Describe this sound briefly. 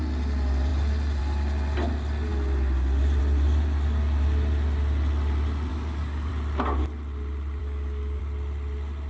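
Hydraulic excavator's diesel engine running steadily.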